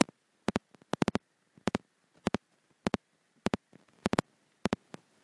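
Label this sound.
underwater crackle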